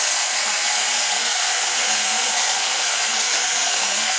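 A hair dryer running steadily, an even rush of blown air, with faint low speech underneath.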